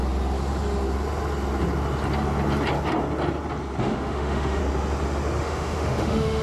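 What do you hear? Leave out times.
Radio-controlled toy construction machines running.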